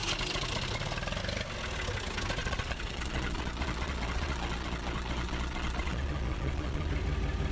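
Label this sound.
tractor engine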